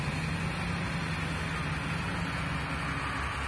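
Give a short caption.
Diesel engines of wheel loaders running steadily, rising and falling in pitch as they push and scoop sand.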